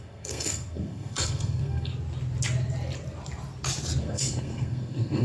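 Metal spoon clicking and scraping against a ceramic bowl during eating, with soft wet mouth sounds, over a steady low hum.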